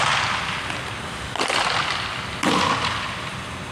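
Two sharp pops of baseballs smacking into catchers' leather mitts, about a second and a half and two and a half seconds in, each ringing out in the echo of a large indoor hall.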